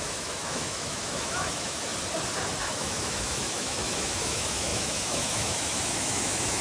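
Steady, even rush of a tall waterfall pouring down a rock face.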